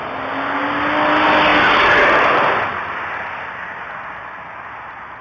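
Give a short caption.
A car going fast past the camera.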